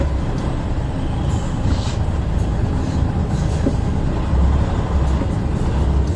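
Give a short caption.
Steady diesel engine rumble and road noise heard inside the cab of a DAF XF 105 truck driving slowly.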